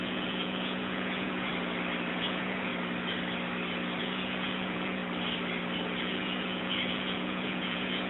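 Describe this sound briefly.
A steady low hum made of several fixed tones, over an even hiss, unchanging throughout.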